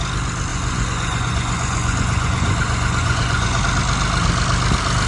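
An engine idling steadily, growing slightly louder about two seconds in.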